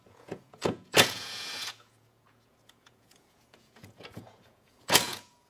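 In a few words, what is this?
impact wrench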